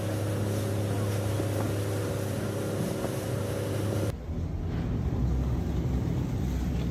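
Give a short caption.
Passenger boat's engine running with a steady hum, mixed with rushing water and wind on the microphone.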